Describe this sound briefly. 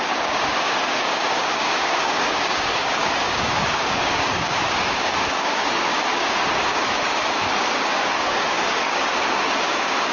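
Steady rush of the Penobscot River's fast current running over rocks along the shore.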